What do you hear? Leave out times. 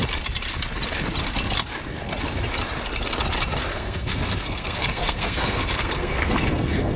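Downhill mountain bike riding fast over a dry dirt and gravel trail: tyre roar and wind rushing over the microphone, with the bike rattling and clattering over bumps.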